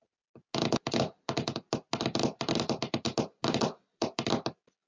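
A rapid, irregular run of short taps and knocks, starting about a second in and stopping shortly before the end.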